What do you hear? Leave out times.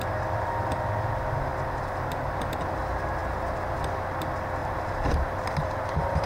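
Scattered computer mouse clicks over a steady faint hiss and hum.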